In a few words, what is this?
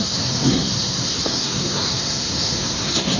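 ball feeder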